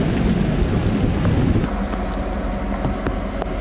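Low rumble of vehicles moving slowly at close range, mixed with wind buffeting the microphone. The heavy low rumble drops away abruptly about two seconds in, leaving a quieter steady background hum with a few faint clicks.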